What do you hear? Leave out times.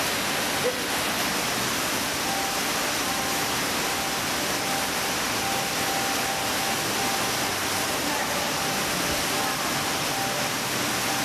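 Steady rushing noise, even and unbroken.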